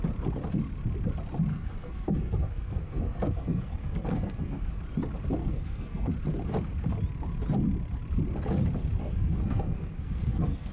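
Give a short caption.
Small waves slapping against the hull of a small fishing skiff in irregular knocks, over a steady rumble of wind on the microphone.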